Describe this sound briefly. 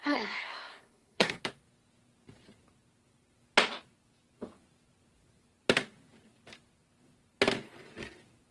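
An empty bullet casing is flipped again and again and clatters down onto a hard tabletop.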